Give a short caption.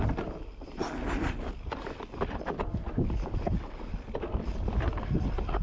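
Mountain bike riding fast down a dirt downhill trail: tyres rumbling over the loose dirt, with frequent knocks and rattles from the bike over bumps and wind buffeting the microphone.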